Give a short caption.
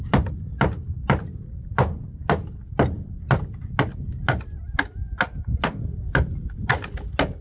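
Small mason's pick (tisheh) chipping old cement mortar off a roof edge.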